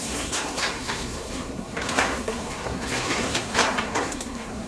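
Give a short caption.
Paper rustling and being shuffled on tables, with a few brief light handling sounds scattered through, over the low hum of the room.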